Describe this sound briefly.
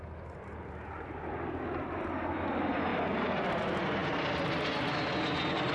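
Lockheed T-33 jet trainer flying past.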